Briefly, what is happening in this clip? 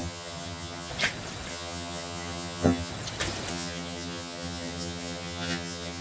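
Water trickling and dripping on a wet concrete floor.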